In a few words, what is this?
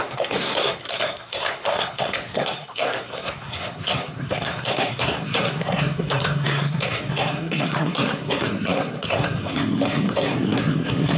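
dog lapping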